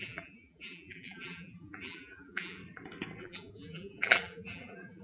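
Plastic pouch crinkling and rustling in quick irregular crackles as it is squeezed by hand to push out mixed pickle, with one sharp tap about four seconds in.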